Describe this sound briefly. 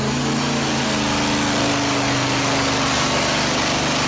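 GM 8.1-litre (496 cubic inch) Gen 7 big-block Chevy V8 idling steadily with its stock intake manifold and throttle body, a low, even engine hum.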